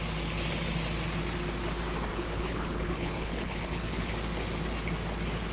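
Ready-mix concrete truck running steadily while wet concrete slides down its chute, a continuous gushing hiss over a low engine hum.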